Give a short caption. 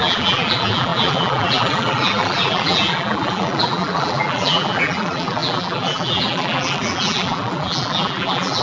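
Many small birds chirping and twittering in quick short notes, over a steady background of outdoor noise.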